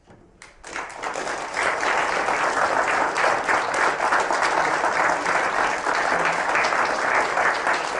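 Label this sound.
applause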